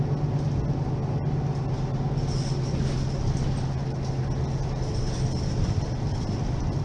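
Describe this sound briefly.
Mercedes-Benz Citaro G articulated city bus (2008 facelift) engine idling with a steady low hum while the bus stands still.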